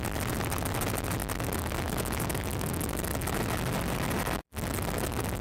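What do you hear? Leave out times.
Helicopter engine and rotor noise heard loud and steady inside the cabin in flight.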